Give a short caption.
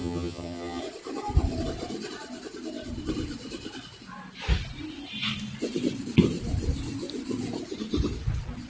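Pencil scratching and rubbing on drawing paper as a leaf drawing is shaded, in irregular strokes with low knocks from the paper and camera being moved.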